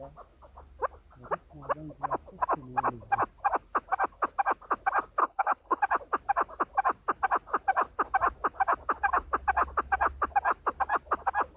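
Female chukar partridge calling: a few soft, low clucks at first, quickly building into a fast, steady series of sharp chuck notes, about five a second, that carries on to the end.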